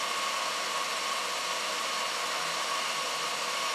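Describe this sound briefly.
Steady rushing hiss with a thin constant whine over it, from the engine bay of an Audi TT running hot for a combustion leak test.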